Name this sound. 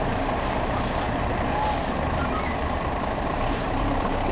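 street traffic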